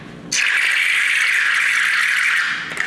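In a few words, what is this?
aerosol can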